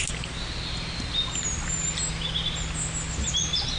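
A brief rustle of clear plastic binder envelopes and paper money being handled at the start, then faint high-pitched chirps and short twitters through the rest.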